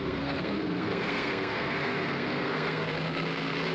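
Monster truck engines revving hard in a head-to-head race, loud and continuous, their pitch going up and down with the throttle.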